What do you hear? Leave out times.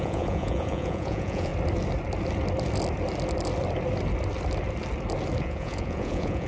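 Bicycle being ridden: steady rumble of tyres and wind, with scattered light clicks and rattles from the bike.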